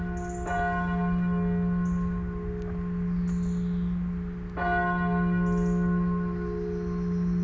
St.Lubentius, Dietkirchen - church bells
evening church bells of St.Lubentius basilica
(Sony PCM D50, DPA4060)